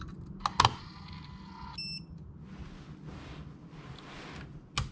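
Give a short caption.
Fujikura 70R+ ribbon fusion splicer working.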